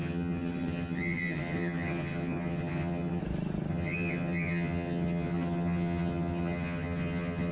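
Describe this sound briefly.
Open-air ambience.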